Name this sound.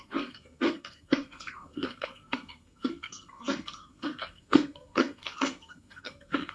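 chewing ice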